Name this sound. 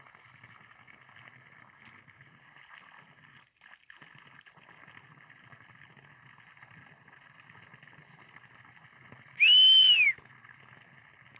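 whistle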